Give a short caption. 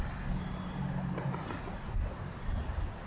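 Strong gusty wind buffeting the microphone as a low, uneven rumble.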